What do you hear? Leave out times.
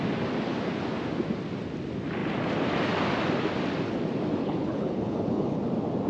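Small ocean waves breaking on a sandy beach and washing up the shore.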